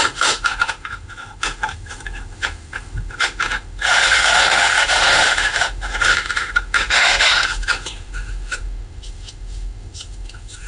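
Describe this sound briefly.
Plastic play-food pieces being handled and stacked into a toy sandwich: scattered sharp clicks and taps as the slices are set down on one another.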